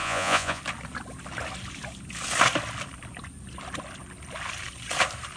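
A plastic bucket scooping and tossing muddy water while bailing a flooded rice-field furrow. A splash comes about every two seconds, with trickling water in between.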